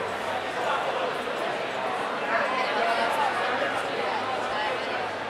L'Aquila, Piazza Regina Margherita - 2017-06-08 08-Pzza Regina Margherita